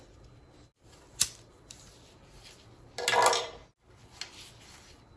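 Handling noise from work on scooter wiring: a sharp click, then a short clatter about halfway through, and a smaller click after it, over a low steady hum.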